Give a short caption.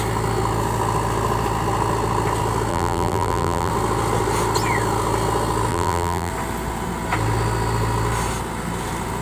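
JCB 3DX backhoe loader's diesel engine running steadily as the backhoe works, its level rising and falling a little, with a few short knocks.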